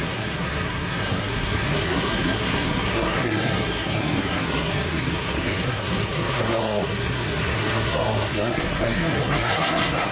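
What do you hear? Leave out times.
Busy city street traffic, mostly motorbikes, passing in a steady rumble.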